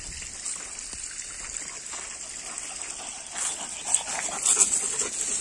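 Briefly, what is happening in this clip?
Georgian shepherd dogs (nagazi) moving and snuffling at a chain-link fence: soft scuffling, rustling and sniffing.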